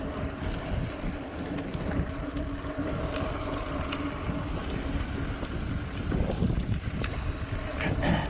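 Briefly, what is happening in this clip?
Wind buffeting the microphone of a mountain bike rolling along a dirt trail, with tyre noise, scattered clicks and rattles, and a faint steady buzzing tone underneath.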